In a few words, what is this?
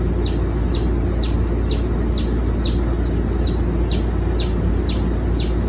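chick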